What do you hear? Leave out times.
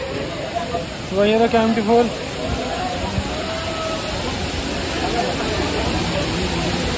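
Steady rush of Kempty Falls pouring into its bathing pool, with a crowd's chatter over it.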